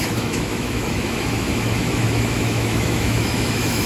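Electric commuter train, an ex-JR 203 series KRL unit, running slowly along the platform: a steady low hum from its motors with rumbling wheel noise.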